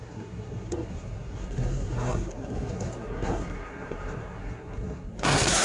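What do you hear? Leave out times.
Car on a wet road heard from inside, with steady tyre and road noise.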